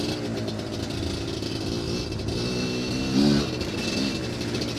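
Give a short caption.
GPXMoto TSE250R 250cc dirt bike engine, heard from the moving bike, repeatedly revving up and dropping back as the rider works the throttle and gears along the trail.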